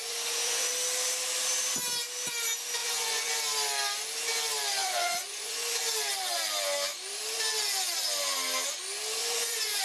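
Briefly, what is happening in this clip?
Titan variable-speed angle grinder with a carving disc cutting into pine.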